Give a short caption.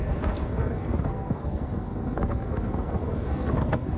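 Wind buffeting the microphone on an open moving vehicle, over a steady low rumble of engine and road noise.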